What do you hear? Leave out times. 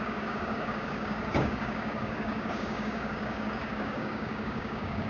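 Diesel engine of a turntable-ladder fire engine running steadily as the truck moves slowly past, with a constant low hum.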